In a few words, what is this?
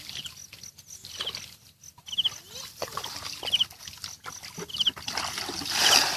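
bucket bailing water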